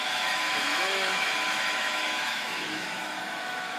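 Homemade 12-inch flat lap running: its 1/2 HP Leeson electric motor and pulley drive hum steadily, mixed with the hiss of the water drip feed splashing on the spinning steel disc.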